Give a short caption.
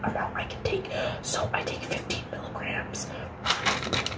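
A woman whispering in short breathy phrases, with light clicks and handling noises from plastic pill bottles.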